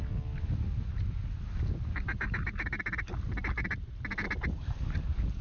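Duck quacking in three quick runs of notes from about one and a half seconds in, over a steady low rumble of strong wind on the microphone.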